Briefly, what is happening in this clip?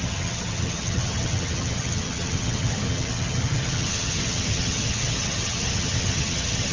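Hwacheon G1 graphite machining center running, a steady low hum with air hiss on top.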